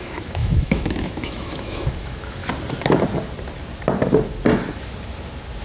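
Handling noise as small plastic hose parts are picked up and moved about: scattered light knocks and clatter, with a cluster of sharper knocks about four seconds in.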